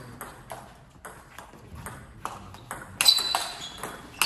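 Table tennis rally: the ball clicking off the rackets and bouncing on the table in a quick back-and-forth of short, sharp ticks, with louder hits from about three seconds in.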